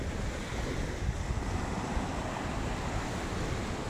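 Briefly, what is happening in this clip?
Sea waves breaking and washing onto a beach in slow, repeated swells, with wind rumbling on the microphone.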